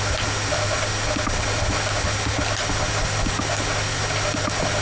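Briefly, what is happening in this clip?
Computer mouse buttons clicking at irregular intervals, a few sharp clicks among many faint ones, over a steady low hum.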